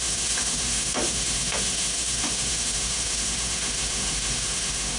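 Clam meat sizzling as it stir-fries with garlic and chilies in a frying pan, stirred with a metal spoon that clinks sharply against the pan twice, about a second and just under one and a half seconds in.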